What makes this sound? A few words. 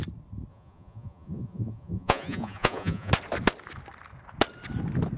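rifle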